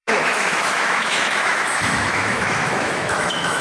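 Dense, steady clatter of many table tennis balls being hit and bouncing on the other tables of a busy hall, with a faint murmur of voices. It starts after a split second of silence.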